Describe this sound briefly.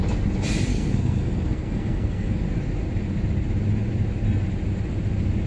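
Passenger train's coaches rolling away along the track: a steady rumble of wheels on rail, slowly fading.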